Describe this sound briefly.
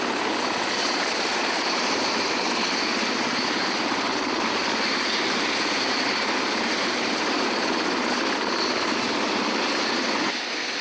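Sikorsky S-70 Firehawk helicopter running on a rooftop helipad: steady rushing rotor and engine noise with a high turbine whine.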